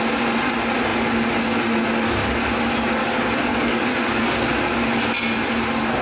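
Manual chain hoists being worked, their metal chains clinking over a steady hum and background noise, with one sharp metallic clink near the end.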